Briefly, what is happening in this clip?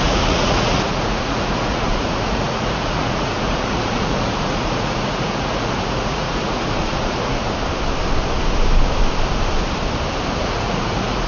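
Small lake waves breaking, a steady wash of surf.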